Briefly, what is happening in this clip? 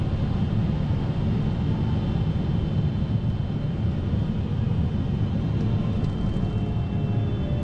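Cabin noise of a Boeing 777-300ER on final approach: the steady low rumble of its GE90 engines and the airflow, with a few steady high whining tones over it.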